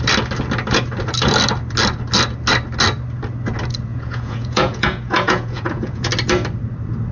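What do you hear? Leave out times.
Hand ratchet with a half-inch deep socket clicking in repeated short strokes as it undoes an underbody plate bolt.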